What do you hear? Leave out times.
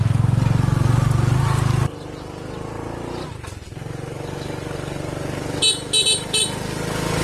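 Motorbike-drawn tuk-tuk running along a dirt road.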